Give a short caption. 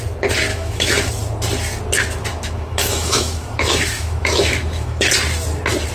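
Wooden spatula stirring and scraping dark-roasted rice grains around a dry non-stick pan.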